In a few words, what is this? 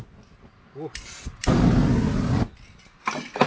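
spray can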